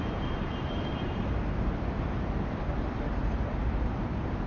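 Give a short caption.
Steady low rumbling outdoor background noise.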